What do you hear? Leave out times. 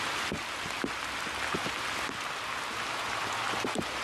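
Steady rain falling, an even hiss with many sharp taps of individual drops landing close by.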